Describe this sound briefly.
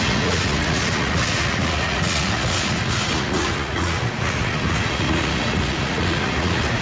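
Freight train of grain hopper cars rolling past, a steady rumble with runs of quick wheel clicks over rail joints.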